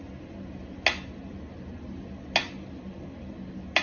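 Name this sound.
metronome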